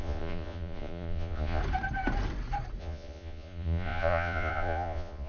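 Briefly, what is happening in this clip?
Toyota Tacoma crawling slowly along a rocky off-road trail: a low engine rumble at crawling speed, with scattered knocks and clatter as the truck rolls over rock.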